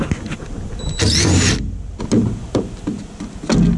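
Cordless driver backing out the screws of a reflector on a school bus's steel side: a loud half-second run of the motor about a second in with a rising whine, among light clicks and clatter, and a thump near the end.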